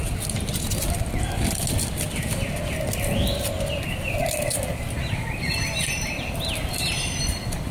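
Birds chirping and calling in the background, in short rising and falling phrases, with faint small clicks and scrapes of a curved bonti blade peeling garlic cloves.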